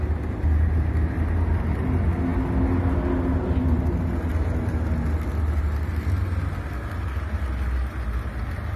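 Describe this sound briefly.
Model railway track-inspection motor car running along the layout's track: a steady hum from its small electric motor and rolling wheels, over a low rumble.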